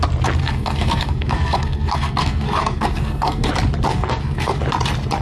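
A horse's hooves clip-clopping at a walk on hard ground: an irregular run of sharp hoofbeats, about three to four a second, over a steady low rumble.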